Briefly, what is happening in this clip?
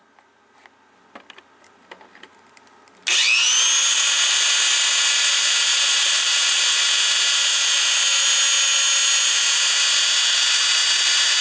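Electric drill with its bit pressed against a steel plate, in two long runs at steady speed, each winding down with falling pitch when the trigger is let go; a few clicks and knocks come before the first run and between the two. The bit is not boring through the steel, which the owner puts down to the drill bit.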